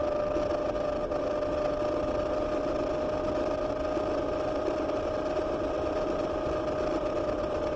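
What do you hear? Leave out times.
Motorcycle engine running at a steady cruise, a constant drone that holds almost the same pitch throughout, with a fainter higher tone above it.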